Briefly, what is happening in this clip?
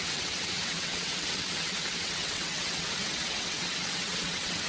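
Waterfall rushing: a steady hiss of falling water.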